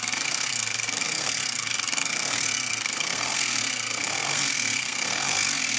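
Honda CG125's single-cylinder pushrod four-stroke engine running rough and clattery, its note rising and falling about once a second as the throttle is opened a little, with a steady high whine. The mechanic puts the noise down to a worn cam sprocket, cam and rockers, and a noisy piston pin and seized piston from a poorly working oil pump.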